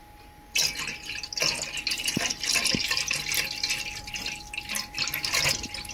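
Water splashing and dripping, starting about half a second in, as the top water is scooped off a settled bracken-starch solution to leave the starch sediment at the bottom.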